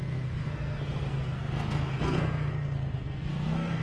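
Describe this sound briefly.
Small street motorcycle engines running and revving, their pitch rising and falling as the throttle is worked.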